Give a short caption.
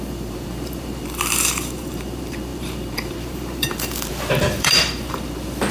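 A metal fork spearing and lifting pieces of toasted cheese sandwich off a ceramic plate: a few short crunches of the crisp toast and scrapes of the fork on the plate.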